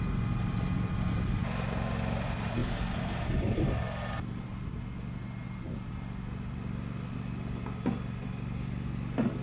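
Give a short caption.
John Deere garden tractor engine running steadily while towing a grader box over a gravel driveway.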